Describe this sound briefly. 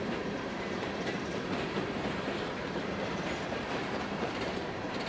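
Freight train hopper cars rolling past at close range: a steady rumble and clatter of steel wheels on the rails.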